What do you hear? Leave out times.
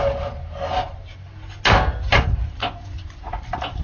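Large wooden door scraping and knocking as it is slid down off the side of a pickup truck's bed.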